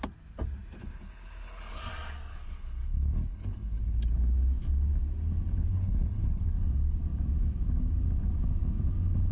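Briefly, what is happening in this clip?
Inside a car's cabin: a few clicks and a brief hiss.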